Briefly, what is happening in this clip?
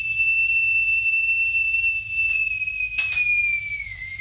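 Stovetop kettle whistling.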